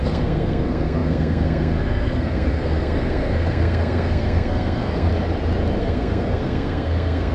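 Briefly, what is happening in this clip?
Heavy diesel earthmoving machinery running steadily with a deep engine rumble.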